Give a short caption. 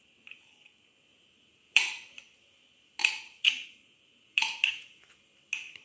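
Sharp clinks of a glass jar against an enamel bowl as activated yeast is poured and tipped out onto flour: about fifteen irregularly spaced taps, each with a brief metallic ring.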